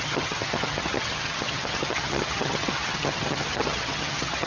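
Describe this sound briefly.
Heavy rain falling steadily: an even hiss full of many small drop taps.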